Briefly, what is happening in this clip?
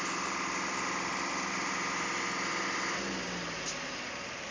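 Heavy dump truck's diesel engine running.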